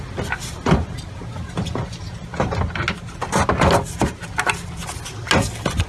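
Radiator fan assembly being worked down into place against the radiator: scattered knocks, clicks and scrapes of plastic and metal, with one sharp knock near the end.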